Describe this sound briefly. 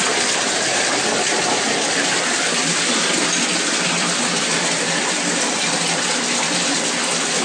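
Water running steadily from a tap into a bathtub, a constant rushing splash.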